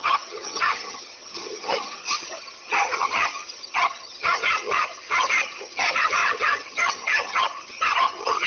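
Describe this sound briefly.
Several dogs barking at a snake they have cornered and are attacking.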